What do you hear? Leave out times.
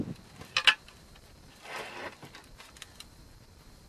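Small clicks and knocks of metal generator parts as the stator housing is handled and turned on a plywood bench by gloved hands, with a low thud.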